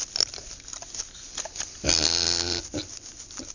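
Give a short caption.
Pig lying in straw giving low grunts, among close rustling of straw and hands rubbing its coat.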